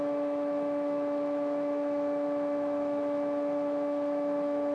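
Electric motor of a workshop machine running at a steady speed: a constant hum with a clear pitch and overtones.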